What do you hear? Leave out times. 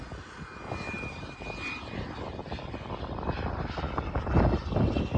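K102G4 jet turbine of a Top RC Cougar model jet in flight: a steady high turbine whine over jet roar that drifts in pitch.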